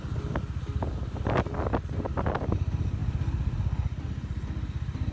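Road noise from riding a moving scooter: wind buffeting the microphone in a steady low rumble over the running engine, with a few short crackles near the middle.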